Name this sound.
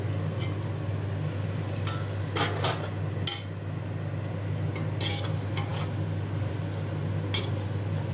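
stirring pot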